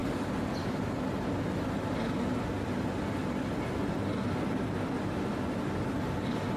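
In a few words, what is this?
background noise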